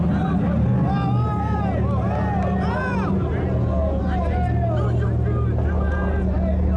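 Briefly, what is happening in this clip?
Pickup truck engine held at high revs during a burnout, a steady drone whose pitch steps up and down a couple of times, under a crowd's shouting and chatter.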